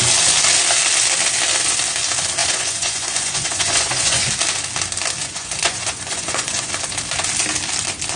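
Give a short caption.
Oil sizzling in a frying pan.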